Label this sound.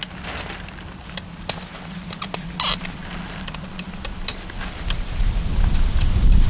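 screwdriver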